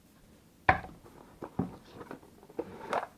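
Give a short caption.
Trading cards being handled, shuffled and set down on a table.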